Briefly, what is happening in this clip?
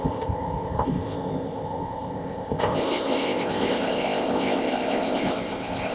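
Small hand-operated plastic moulding machine.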